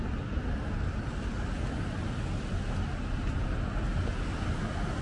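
City street traffic on rain-wet pavement: a steady hiss of tyres and rain over a low rumble of passing vehicles.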